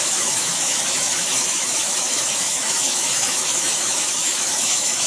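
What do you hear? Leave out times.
Heavy storm rain pouring down in a steady, even hiss.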